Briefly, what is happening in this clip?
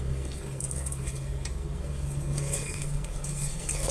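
Half a lemon pressed and twisted by hand on a plastic hand juicer.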